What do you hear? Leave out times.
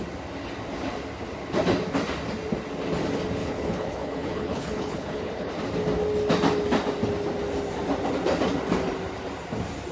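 Kintetsu 1233-series train's VVVF inverter (VC43) and traction motors heard from inside the car while running.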